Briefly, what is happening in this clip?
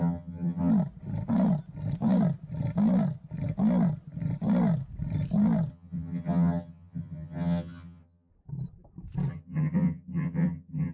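Leopard giving its sawing call.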